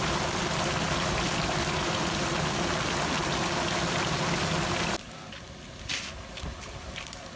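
Thick beef masala bubbling and sizzling in a large pot over a wood fire, a steady loud hiss that cuts off suddenly about five seconds in. After it, quieter scattered crackles and ticks from the open wood fire.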